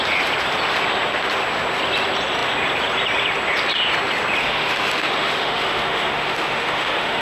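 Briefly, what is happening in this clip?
Steady hiss from a trail camera's microphone, with a few faint, short bird chirps scattered through it and a couple of brief soft rustles.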